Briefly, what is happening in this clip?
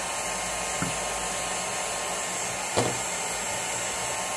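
Steady airy hiss with a faint high whine, the airflow of a hot-air rework tool heating a router circuit board to desolder its power switch.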